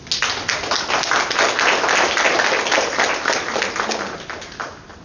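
Audience applause: many people clapping together, starting just after the opening and dying away near the end.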